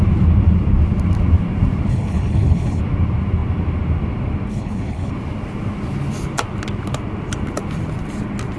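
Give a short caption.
Low road and engine rumble heard from inside a moving car.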